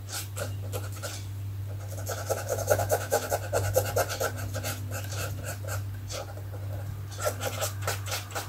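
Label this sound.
marker pen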